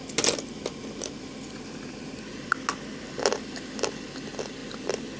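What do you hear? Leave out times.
Slate pencil sticks clicking and clattering against one another as a hand rummages through them in a plastic tub, in irregular clusters of sharp clicks, over a low steady hum.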